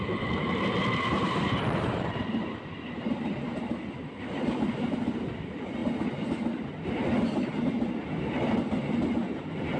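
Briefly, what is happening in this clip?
Parcel Selatan train with its diesel locomotive running through the station without stopping.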